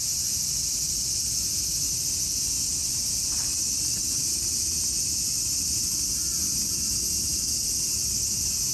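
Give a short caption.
Steady, high-pitched chorus of insects shrilling continuously, the dominant sound throughout, with a couple of faint clicks in the foreground.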